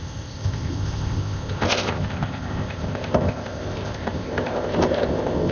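O gauge model train running past on its track: a low rolling rumble that grows louder as it nears, with scattered sharp clicks from the wheels and track.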